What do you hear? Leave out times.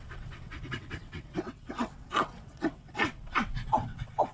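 Primate calls.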